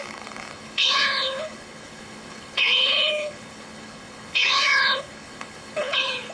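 Domestic cat meowing repeatedly: four loud meows, each about half a second long, with a fainter one at the start.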